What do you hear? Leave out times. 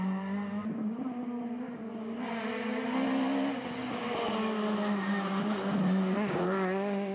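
Rally cars driven hard on a tarmac stage, one after another. Their engines rev high, rising and falling through the gears and easing off for the bends.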